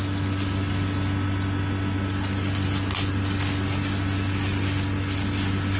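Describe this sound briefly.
Thin clear plastic wrap crinkling faintly as it is peeled off a cardboard laptop box.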